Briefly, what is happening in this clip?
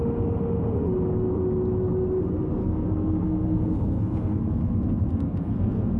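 Steady road and engine noise of a car cruising on a highway, heard from inside the cabin.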